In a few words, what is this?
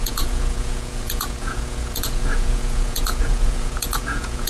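computer mouse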